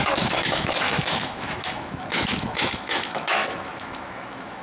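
Paintball markers firing in quick strings of sharp pops, which thin out and stop after about three and a half seconds.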